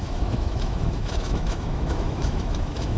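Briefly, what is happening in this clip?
Motorcycle riding at steady speed.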